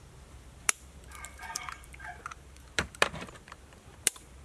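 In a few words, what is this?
egg cracking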